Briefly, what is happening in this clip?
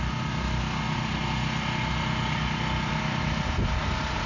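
An engine running steadily at idle.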